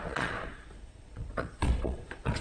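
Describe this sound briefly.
Plastic trim tool prying at a VW Golf MK7 front door card (door trim panel), giving an irregular run of sharp plastic clicks and snaps with a few duller knocks from the panel.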